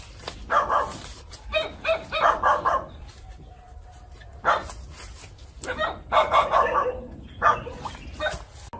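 A dog barking repeatedly in short, irregular bursts.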